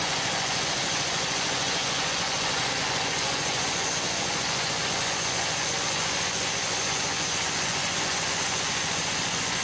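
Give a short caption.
Band sawmill running and cutting lengthwise through a teak log: a steady motor hum under the even hiss of the blade in the wood.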